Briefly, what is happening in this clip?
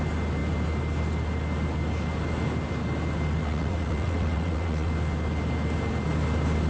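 Airbus A319-132 cabin noise in cruise: a steady low rumble and rush of airflow with a faint steady high whine.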